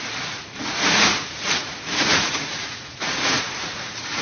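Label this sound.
plastic wrap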